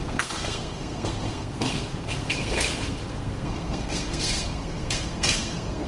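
City street ambience: a steady low rumble with about nine short, sharp clicks and clatters at irregular intervals.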